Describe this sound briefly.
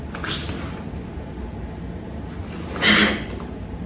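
A karateka performing Bassai Dai kata solo.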